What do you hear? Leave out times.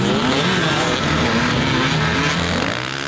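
Motocross dirt bike engines revving up and down as two bikes ride close together around a dirt track, the pitch rising and falling as the riders open and close the throttle.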